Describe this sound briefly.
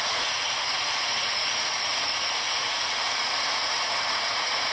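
Black Cat Fountastic fountain firework burning with a steady hissing spray of sparks.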